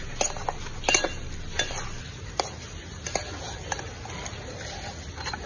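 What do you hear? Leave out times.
A metal spoon scraping and clinking against a stainless steel bowl as a soft mash is stirred and scooped out, giving about a dozen short irregular clinks.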